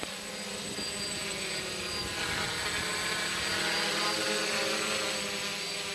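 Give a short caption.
DJI F450 quadcopter's brushless motors and propellers whining in flight, several pitches shifting up and down as it climbs and holds a hover.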